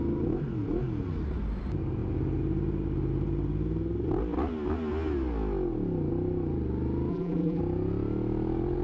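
Yamaha MT-10's crossplane inline-four engine heard from the rider's seat. The revs sag as the bike slows, spike in a quick blip about four seconds in, then climb steadily through the last three seconds as it accelerates hard.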